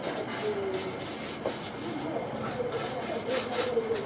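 A paintbrush stroking linseed oil onto the wooden staves of a half wine barrel: a repeated rubbing swish of bristles on wood, several strokes in quick succession.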